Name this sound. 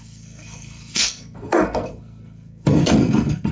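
nail gun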